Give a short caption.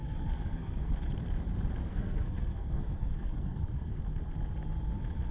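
Motorcycle riding at speed: a steady rumble of wind buffeting the microphone over the engine drone, whose pitch rises and falls gently.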